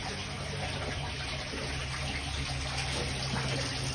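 Steady, low-level running-water noise with a faint, even low hum underneath.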